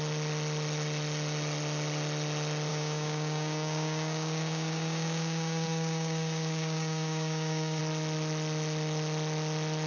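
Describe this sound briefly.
Toyota TS040 Hybrid racing prototype's V8 engine and drivetrain heard from the cockpit, running at a steady, even pace.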